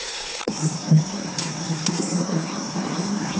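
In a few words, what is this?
river ambience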